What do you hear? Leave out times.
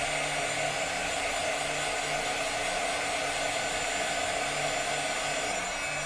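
Craft heat tool (embossing heat gun) blowing steadily to dry watercolor paint on a cardstock heart, a fan-motor hiss with a faint steady hum.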